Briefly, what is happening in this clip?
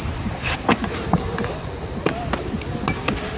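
Hand brick-moulding: a series of irregular sharp knocks and slaps of wet clay and the brick mould being struck and set down.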